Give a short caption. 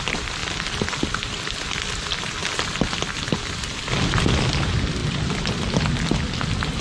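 Rain falling into a shallow puddle on a leaf-covered path.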